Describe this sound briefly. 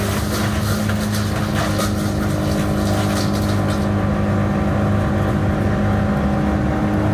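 Bandit Intimidator 12XP wood chipper with its 120 hp Cat diesel engine running steadily at working speed while pine brush is fed through. The chipping comes in several spells of loud crackling and grinding as branches go in, with only the engine's steady drone in between.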